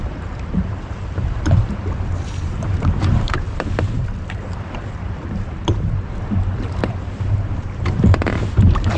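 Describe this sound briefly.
Wind rumbling on the microphone and water moving around a plastic fishing kayak, with scattered knocks and clicks of gear against the hull.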